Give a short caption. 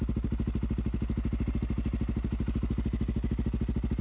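Honda trail motorcycle's single-cylinder four-stroke engine idling steadily through a Dore aftermarket exhaust, a deep idle with a crackly edge. A plastic bag held at the tailpipe rustles in the exhaust pulses.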